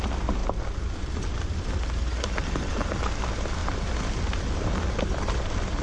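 Porsche Cayenne Turbo's tyres rolling over a loose gravel and stone track at speed, heard close to the wheel: a steady deep rumble with constant crackling and many small ticks of stones flicked up.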